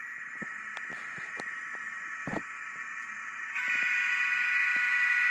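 MRC sound decoder in a Bachmann GP38-2 model diesel playing its engine sound through a small, thin-sounding speaker, with a few light clicks. About three and a half seconds in, a louder steady multi-tone blast of the decoder's horn starts and is held.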